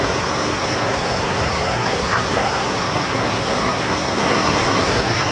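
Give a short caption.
Steady rush of a stream running over rocks.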